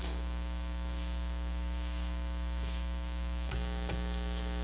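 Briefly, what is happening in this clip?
Steady electrical mains hum with a stack of overtones, unchanging throughout.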